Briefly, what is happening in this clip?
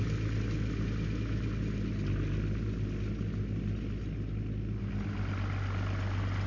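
Massey Ferguson 3085 tractor's diesel engine running steadily while it pulls a SIP Spider rotary tedder through cut grass.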